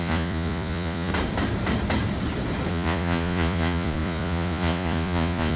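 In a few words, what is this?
subway train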